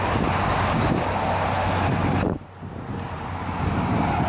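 Wind and rolling noise from a bicycle moving along an asphalt path, with irregular low thumps. The noise drops away sharply about halfway through, then builds again, and a short hiss comes near the end.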